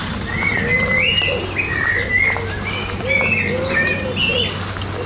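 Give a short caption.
Birds singing.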